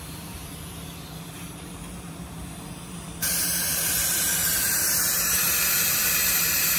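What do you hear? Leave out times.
Compressed air hissing steadily through a cylinder leak tester screwed into a spark-plug hole of the Audi S4 B9 engine during a cylinder leak check.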